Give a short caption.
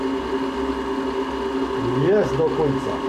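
Electric diamond-wheel grinder running steadily while a steel lathe threading tool bit is ground against the wheel, a hissing grind in two long passes.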